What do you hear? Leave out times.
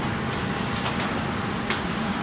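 Galvanised-iron coil cut-to-length line running, uncoiling, straightening and feeding steel sheet with a steady mechanical noise.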